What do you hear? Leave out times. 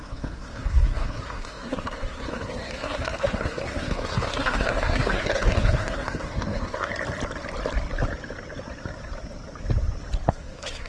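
Small monsoon-fed waterfall.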